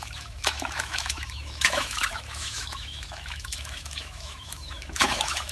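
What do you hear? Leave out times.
Muddy floodwater sloshing, splashing and trickling in irregular bursts as a long wooden pole is worked into a clogged culvert pipe, over a steady low rumble.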